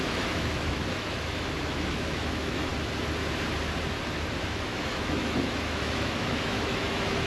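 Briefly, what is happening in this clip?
Harbour ferry under way: a steady rush of water and wake along the hull over the low, even drone of the ferry's engines, with wind on the microphone.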